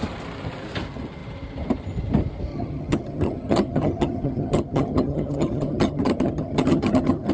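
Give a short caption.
Automated side-loader garbage truck running, with a dense run of clattering and banging over the engine noise for most of the stretch.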